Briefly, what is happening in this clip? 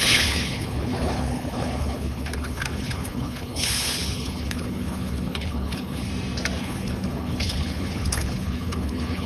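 Light metallic clicks and rustles from the tubular steel frame and fabric seat of a swing chair being fitted together by hand, over a steady low hum.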